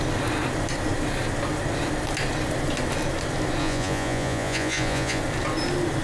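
Small knife slicing through steamed muthiya (gram-flour vegetable dumplings) on a ceramic plate, giving a few irregular clicks as the blade meets the plate, over a steady low background hum.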